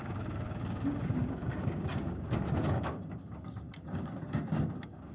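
Powertrac tractor's diesel engine pulling a trailer away over rough dirt, with the trailer's metal rattling and clanking and growing fainter near the end.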